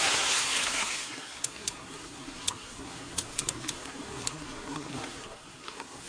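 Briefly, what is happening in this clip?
Trek Farley 5 fat bike rolling along a trail: a steady low hum from the tyres, with rattles, clicks and knocks from the bike over bumps.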